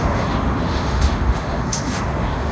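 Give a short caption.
Small birds chirping now and then over a steady low background rumble.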